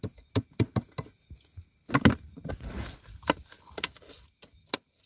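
A clear plastic jar clicking and crackling in the hands as its green screw lid is twisted off and set down: a string of sharp irregular clicks, the loudest about two seconds in and again near the end. Crickets trill steadily in the background.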